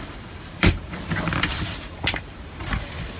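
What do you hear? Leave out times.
A handful of scattered clicks and knocks from hands working the corner pieces of a caravan window blind and flyscreen frame.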